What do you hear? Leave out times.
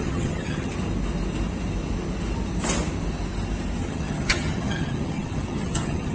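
Lavash bakery machinery, a dough sheeting machine and rotary oven, running with a steady low hum.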